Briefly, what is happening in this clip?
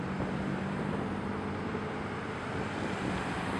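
Line of V8 Corvettes driving slowly past, engines running.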